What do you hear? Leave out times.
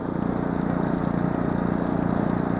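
Gas snowblower engine running steadily under load while the auger and chute throw snow.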